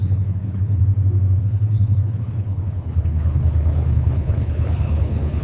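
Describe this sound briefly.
Seoul Line 1 electric commuter train on the platform tracks.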